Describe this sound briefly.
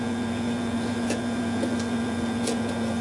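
Scattered light clicks and taps of a screwdriver and a compressor contactor being worked in an air-conditioning condenser's control box, over a steady machine hum.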